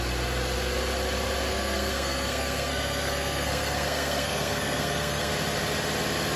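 2011 Chevy Equinox engine running steadily, held at about 2000 rpm.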